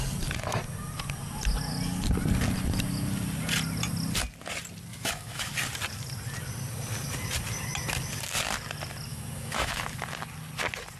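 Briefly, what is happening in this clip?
Shovel digging into damp soil.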